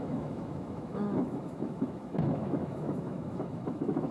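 Aerial fireworks shells bursting: one sharp bang about two and a half seconds in, over a continuous low rumble of further bursts.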